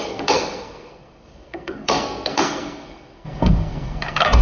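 A few sharp knocks echoing in a bare room, then a door's lever handle and latch clacking as it is worked with a handheld hook tool, the loudest knock near the end.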